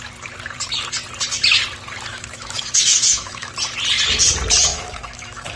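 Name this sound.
budgerigar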